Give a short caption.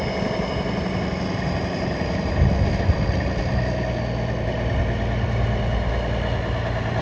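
1994 Kenworth T800 heavy-truck diesel engine running as the bobtail tractor drives a slow loop.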